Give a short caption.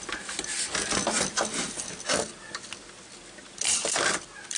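Small metallic clicks and scrapes of a soldering iron and hand tools against a washing-machine control board as a burnt power-input resistor is desoldered.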